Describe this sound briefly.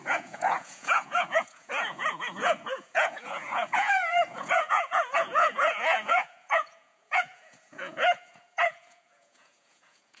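Several dogs barking at one another in rough play-fighting.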